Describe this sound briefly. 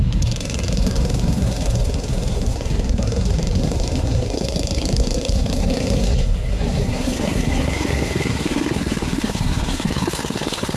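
Small gas engine of a mini bike running under way, its pitch rising and falling as the throttle is worked. The sound changes abruptly several times.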